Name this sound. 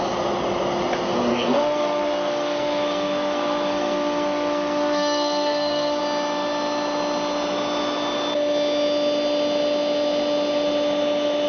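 router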